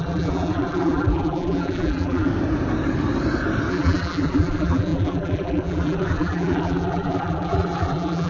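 Handheld propane torch burning steadily, a constant rushing noise with no breaks, its flame passed over faded plastic seats to heat the plastic.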